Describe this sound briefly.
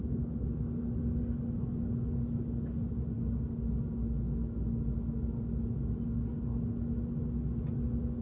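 Cabin noise aboard a Boeing 717-2BL with its rear-mounted Rolls-Royce BR715 engines: a steady, unbroken drone of engines and airflow with a constant low hum.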